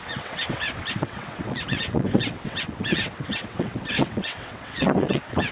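A flock of seabirds calling: short repeated calls, several a second, overlapping one another throughout. A low rushing noise swells near the end.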